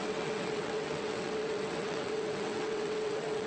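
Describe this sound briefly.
HDPE pipe extrusion line machinery running.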